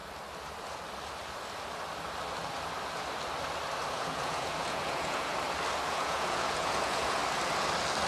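OO gauge model diesel locomotive and coaches running on track toward the camera: a steady rolling whirr that grows louder throughout as the train approaches, with a few clicks near the end.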